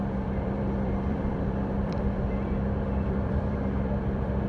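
Cargo truck's engine running steadily while cruising, with road noise, heard from inside the cab as a constant low drone.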